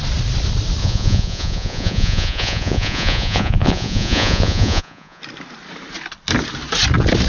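Snowboards sliding and scraping over packed snow, with wind rumbling on the microphone. The sound drops out for about a second and a half past the middle, then picks up again.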